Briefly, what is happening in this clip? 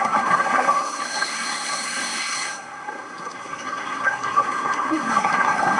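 Scuba diver breathing through a regulator underwater.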